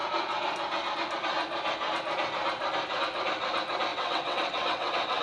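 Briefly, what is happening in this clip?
O scale model steam locomotive and freight cars running past on the track: a steady whir and clatter of the motor and wheels with fine rapid clicking.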